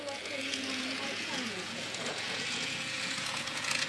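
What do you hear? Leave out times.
Dapol N gauge Schools class model steam locomotive running under DC power on a test run after repair: its small electric motor whirrs steadily, with the wheels running on the rails.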